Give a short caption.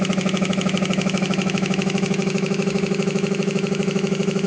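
Belt-driven reciprocating air compressor running, its electric motor driving the piston pump with a fast, even pulse as it fills the tank. Pressure is still building toward the pressure switch's cut-out.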